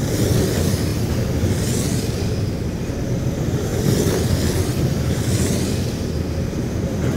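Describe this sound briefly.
Radio-controlled Slash race trucks lapping an oval.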